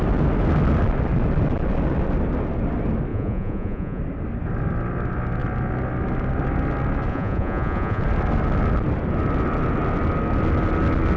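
Motorcycle engine accelerating, its pitch rising in steps with a couple of gear changes, over a steady low rush.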